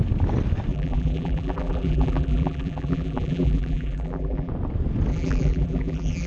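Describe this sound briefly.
Wind buffeting a helmet- or bike-mounted action camera's microphone as a mountain bike rides downhill, with a steady rumble and many small clicks and knocks from the bike rattling over a rough track.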